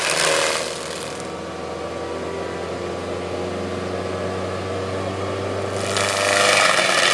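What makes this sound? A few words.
excavator grinding head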